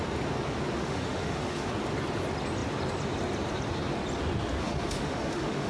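River water rushing steadily past a rocky bank, with a few faint bird chirps.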